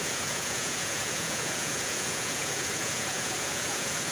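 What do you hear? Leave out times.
Mountain stream rushing over rocks.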